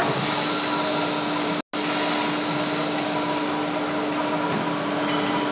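Steady hum of a CNC exhaust pipe bending machine's hydraulic pump running, with one light knock just after the start. The sound cuts out for a moment near two seconds.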